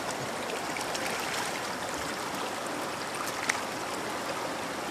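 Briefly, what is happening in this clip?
Shallow floodwater running steadily over ground, with occasional short splashes.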